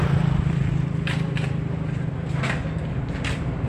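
Road vehicle engine hum with a vehicle just going past at the start, its noise fading away. Five sharp knocks and clatters are scattered through the middle.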